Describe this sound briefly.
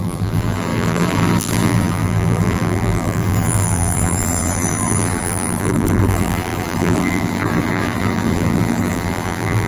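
A Labrie Automizer side-loading garbage truck's diesel engine runs and revs while its hydraulic arm grabs, lifts and empties curbside carts.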